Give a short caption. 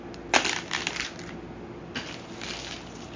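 Strands of beads clicking and rattling as beaded necklaces are handled and laid on a tray.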